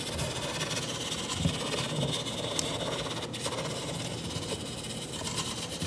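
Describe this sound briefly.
Drawing machine's small hobby servo motor running faintly, with a red marker scraping on paper, over a steady hiss.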